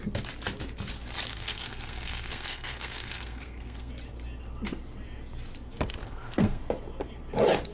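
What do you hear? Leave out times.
Plastic shrink-wrap crinkling and tearing as it is pulled off a sealed trading-card box, with irregular knocks and rustles of the cardboard box being handled.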